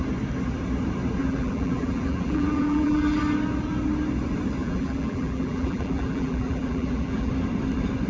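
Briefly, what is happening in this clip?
KRL electric commuter train approaching the station, its running noise and motor hum steady throughout.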